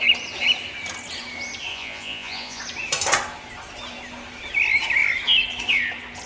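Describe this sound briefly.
Metal perforated spatula scraping and clattering in a kadhai as diced potatoes are stirred and fried.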